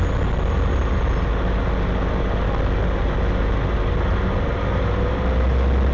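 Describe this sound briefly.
City transit bus running, heard from inside the passenger cabin.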